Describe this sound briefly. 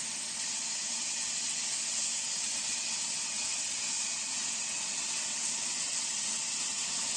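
BK 117 helicopter's twin turbine engines running steadily at ground idle before takeoff, a high, even hiss and whine. The main rotor is turning with its blades flat, so there is little blade chop.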